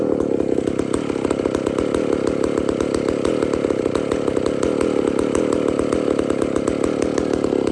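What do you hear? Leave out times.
McCulloch Super Pro 125, a big-displacement two-stroke chainsaw, idling steadily with an even firing beat.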